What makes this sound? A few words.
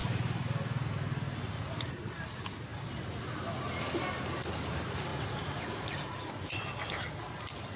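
leaf litter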